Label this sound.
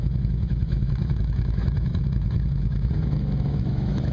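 ATV engine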